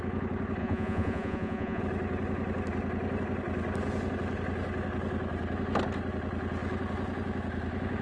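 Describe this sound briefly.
Yamaha Ténéré 700's 689 cc parallel-twin engine idling steadily.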